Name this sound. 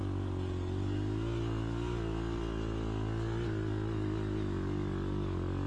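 dirt bike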